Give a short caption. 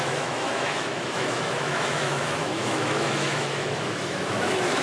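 A field of semi-late model dirt track race cars running hard around the oval, their V8 engines making a steady loud drone whose notes waver up and down.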